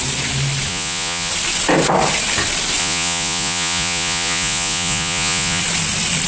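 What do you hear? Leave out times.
Chicken pieces and carrot strips frying in a pan: a steady sizzle, with a spatula stirring and scraping.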